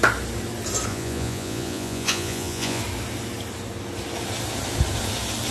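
Puri deep-frying in hot oil in a steel kadai, a steady soft sizzle, with two sharp clicks about a half and two and a half seconds in.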